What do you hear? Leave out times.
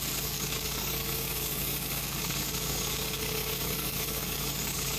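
Pressure washer engine running steadily, with the hiss of water jets from a rotary surface cleaner scrubbing concrete.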